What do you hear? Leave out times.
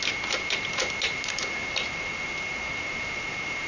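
Irregular small metallic clicks and ticks of thumb screws being turned by hand on the CPU cooler's retention brackets, snugged down without tools.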